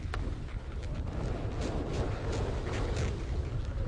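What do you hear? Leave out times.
Wind buffeting the microphone of a skier moving downhill, a heavy low rumble, with skis hissing and scraping over packed snow that swells and fades through the turns, and many brief clicks.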